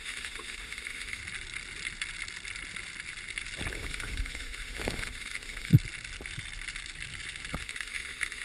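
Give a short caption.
A diver duck-diving into the sea.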